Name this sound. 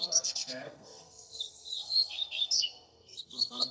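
seedeater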